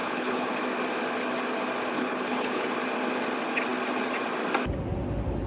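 Steady mechanical hum with several fixed tones from rooftop HVAC and refrigeration equipment running, with a few light metallic clicks from work inside the disconnect box. About five seconds in, the hum cuts off and wind rumbles on the microphone.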